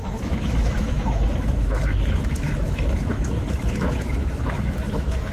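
Flock of ducks paddling and splashing in shallow paddy water: scattered small splashes and sloshing over a steady low rumble.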